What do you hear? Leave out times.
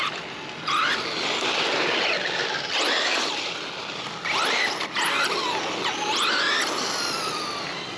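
Traxxas Rustler radio-controlled truck driven in repeated throttle bursts. Its electric motor whines up and back down in pitch with each burst, over the hiss of tyres spinning on loose ground.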